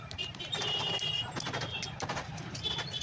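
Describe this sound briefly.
Small birds chirping in short repeated bursts over a low, steady hum of distant traffic, with a few light clicks scattered through.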